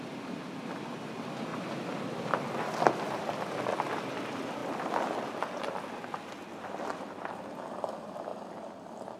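Steady outdoor background noise, with scattered light clicks and knocks; the sharpest comes a little under three seconds in.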